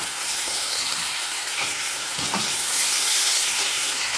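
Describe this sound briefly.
Onions frying in hot oil in a nonstick pan, sizzling steadily while a plastic spatula stirs them, with scattered taps and scrapes of the spatula on the pan.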